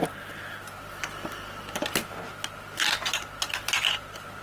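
Light clicks and taps of plastic diamond-painting storage containers and small tools being handled on a tabletop, in short irregular clusters, loudest about three seconds in and again around four seconds in.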